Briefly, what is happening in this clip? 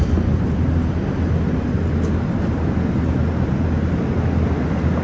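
Inside a Moscow Metro 'Moskva 2020' (81-775/776) train car.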